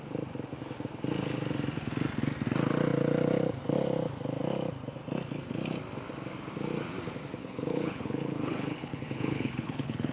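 Motocross dirt bike's engine revving up and backing off as it is ridden through a turn, loudest about three seconds in.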